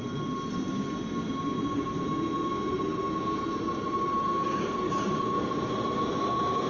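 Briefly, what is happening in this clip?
Six-car NS Sprinter Lighttrain (SLT) electric multiple unit pulling away and accelerating through an underground station. Its traction motors whine in steady climbing tones that step up in pitch, over the rising rumble of the carriages passing.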